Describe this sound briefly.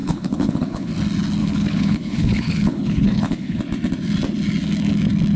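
Aerial fireworks bursting in quick succession, a dense run of bangs and crackles, over a steady low hum.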